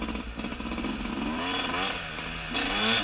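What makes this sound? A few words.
dirt bike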